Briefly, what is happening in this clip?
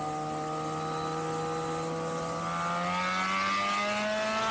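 Motorcycle engine under way, its revs rising and falling as the rider opens and closes the throttle.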